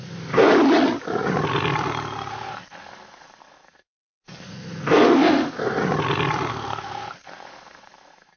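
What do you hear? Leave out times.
Recorded big-cat roar.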